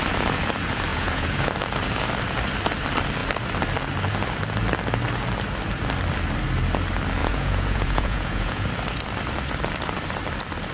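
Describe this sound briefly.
Steady light rain, with many small drops tapping on an umbrella and the wet pavement.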